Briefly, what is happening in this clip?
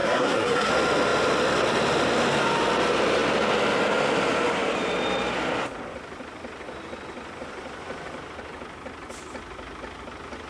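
Heavy diesel machinery, a wheel loader, running hard while it pushes grass up a silage clamp.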